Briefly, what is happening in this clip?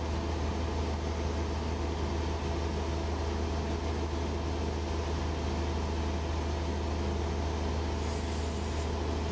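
Sawmill machinery running steadily with a loud deep hum and a steady whine, while the log is set on the carriage rather than being cut.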